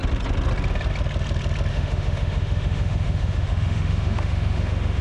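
UTB 445 DT tractor's diesel engine running steadily as the tractor is driven along, a loud low chugging heard from close beside it.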